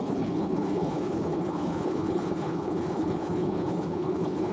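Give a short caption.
Homemade three-burner propane forge running, a loud, steady rush of burning gas from its venturi burners.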